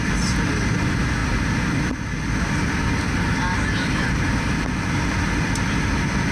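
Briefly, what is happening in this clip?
Airliner cabin noise during a low approach: a steady rumble of engines and airflow.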